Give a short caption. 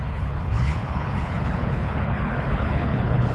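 Diesel trucks towing trailers driving past on a road, the low engine note and tyre noise rising and fading as each one goes by, with a car passing as well.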